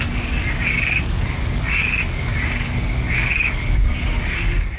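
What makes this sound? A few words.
frog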